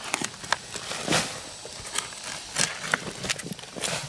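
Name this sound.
digging tool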